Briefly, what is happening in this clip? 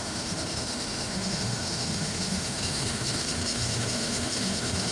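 Holden Commodore 3.6-litre V6 idling steadily, heard close over the open engine bay.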